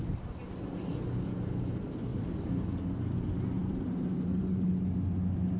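A machine's steady low hum with a deep drone, growing stronger about halfway through.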